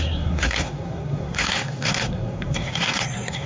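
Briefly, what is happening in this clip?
Camera shutters clicking irregularly, a dozen or so sharp clicks, some in quick runs.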